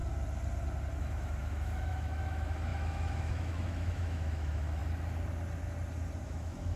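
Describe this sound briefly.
Diesel engines of a dump truck and a small crawler bulldozer running steadily as dirt is dumped and pushed.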